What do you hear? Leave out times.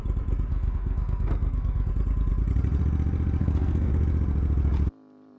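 Argo amphibious ATV's engine running loudly as the machine drives forward.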